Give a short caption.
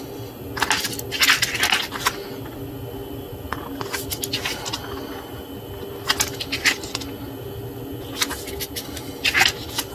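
Paper and cardboard being handled: an instruction booklet's pages rustling and crackling as they are opened and turned. The sounds come in short scattered bursts with quiet gaps between.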